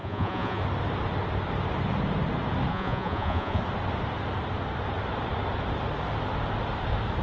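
Road traffic on a city boulevard: a steady hum of passing cars, fading in at the start.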